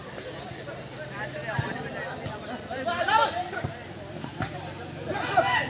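Football crowd of spectators shouting and calling out, with louder shouts about three seconds in and again near the end. A few sharp knocks stand out.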